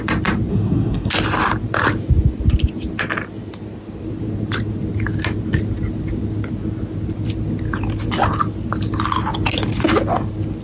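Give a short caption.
Clear blue slime handled out of its plastic bottle and stretched, making many short sticky crackles and pops.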